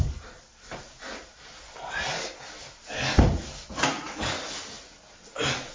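Scuffling against a bathroom sink counter: a costume rustling and rubbing, with irregular knocks and bumps, the loudest a heavy thump about halfway through.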